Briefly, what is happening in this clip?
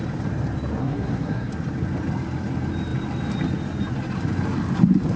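Off-road vehicle's engine running steadily at low speed, heard from inside the cab. A few knocks from the vehicle jolting over the rough track stand out.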